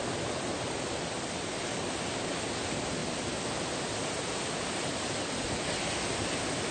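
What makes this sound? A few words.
ocean waves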